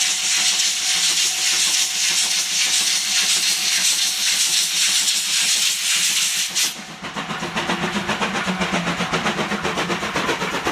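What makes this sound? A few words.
steam train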